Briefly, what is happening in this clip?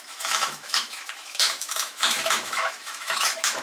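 Plastic wrapping crinkling and crackling in a dense, continuous run as it is handled and cut with scissors in a refrigerator drawer.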